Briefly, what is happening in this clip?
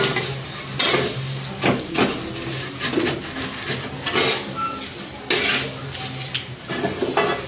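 Metal spatula scraping and knocking against a metal kadai as vermicelli is stir-fried in it, over a light steady sizzle. The scrapes come in a quick run.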